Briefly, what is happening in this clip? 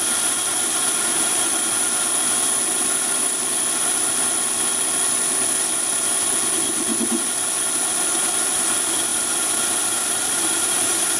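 Chinese mini lathe running steadily with a constant whine and gear hum while a left-hand carbide-insert tool cuts a 316 stainless steel bar.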